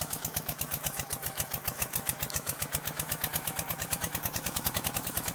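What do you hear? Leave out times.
Kubota ZT 180 diesel engine running steadily, its firing strokes making a rapid, even beat that gets louder and softer a few times.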